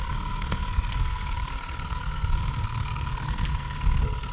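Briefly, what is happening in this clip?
Wind rumbling on the microphone aboard a small boat.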